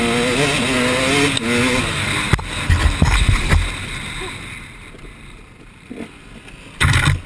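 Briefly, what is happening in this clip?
Off-road racing engine revving up and down over and over.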